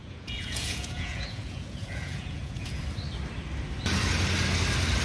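Wind rumbling on the microphone, with faint bird chirps in the background. About four seconds in, the sound switches abruptly to a louder, steady windy hiss.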